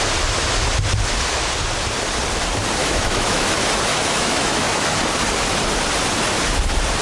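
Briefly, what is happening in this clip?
Mountain stream in spate, its muddy floodwater rushing loudly and steadily over a rocky bed.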